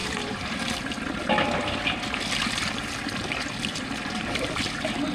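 Water poured from a plastic dipper splashing and trickling over a wet dog's coat onto the ground, with a brief knock about a second in.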